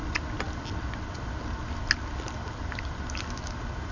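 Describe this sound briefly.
Close-up mouth sounds of eating soft semolina porridge with cherries: chewing with scattered small wet clicks.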